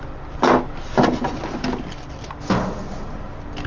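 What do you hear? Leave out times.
Handling noise as a large spiral-bound paper chart is set up against a whiteboard: a few sharp knocks.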